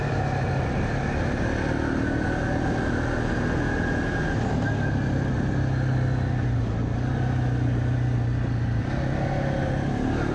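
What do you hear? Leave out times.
ATV engine running at speed on a dirt trail, its pitch rising and falling as the throttle is eased off and opened again several times.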